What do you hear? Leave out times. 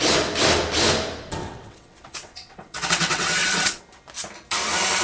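DeWalt 20V Max cordless drill drilling out the rivets that hold aluminium trim on a horse trailer. It goes in a quick run of short trigger bursts.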